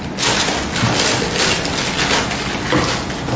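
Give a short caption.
White tissue paper rustling and crinkling as it is handled and pulled back inside a cardboard shoebox, in irregular bursts.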